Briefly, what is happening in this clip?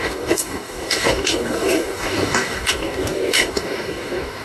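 Scattered light clicks and taps from kittens batting at and pouncing on a furry toy mouse dangled on a string.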